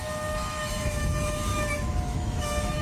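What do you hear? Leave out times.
Freight train rolling slowly past with a steady low rumble.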